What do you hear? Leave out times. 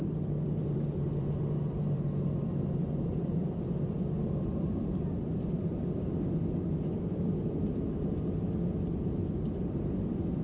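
Steady cabin noise inside an Airbus A320 on approach: engine drone and the rush of air past the fuselage.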